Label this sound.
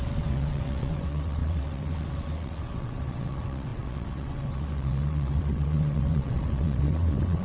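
crane engine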